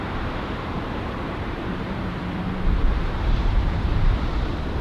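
Outdoor wind buffeting the microphone over a low rumble, gusting harder about three seconds in, with a faint brief hum partway through.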